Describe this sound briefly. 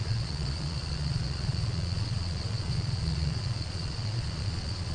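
Steady high-pitched drone of insects, unbroken throughout, over a constant low rumble.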